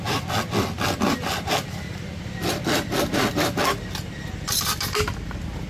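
Rhythmic scraping strokes, about four a second, in two runs with a short pause between, and a louder scrape about four and a half seconds in.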